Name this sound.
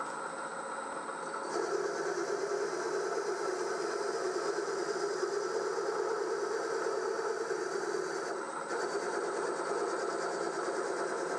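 milling machine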